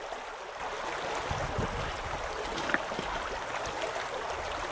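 Mountain stream running over rocks: a steady rush of water, a little louder from about a second in.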